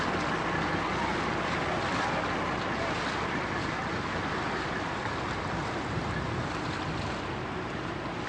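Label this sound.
floodwater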